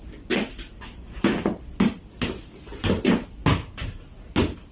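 A football being juggled on the feet, one in a rubber wellington boot: about a dozen uneven thuds as it is kicked up, some coming in quick pairs.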